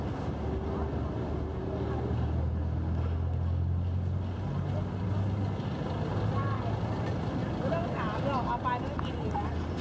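Street traffic: a vehicle engine's low hum swells close by in the middle and then eases, over a steady background of passing traffic. Voices come in near the end.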